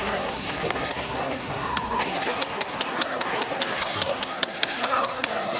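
A man's voice talking through a microphone and public-address speaker, with scattered small clicks and knocks and some background chatter. A low hum sounds for the first two seconds or so.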